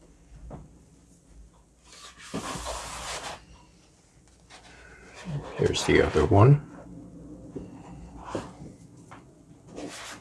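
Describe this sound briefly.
Hands-on gel printing sounds: light clicks of a brayer working paint on the gel plate.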